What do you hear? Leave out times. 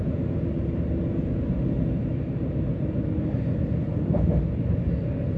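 Passenger train running at speed, heard from inside the carriage: a steady low rumble of wheels on rails.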